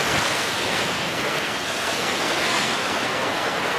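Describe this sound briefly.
Small ocean waves breaking and washing up a sandy beach.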